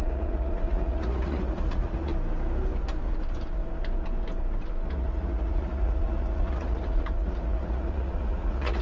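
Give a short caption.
John Deere 60D mini excavator's diesel engine running steadily under working load, with a held tone that comes and goes, and scattered clanks and knocks from the bucket working dirt and stumps.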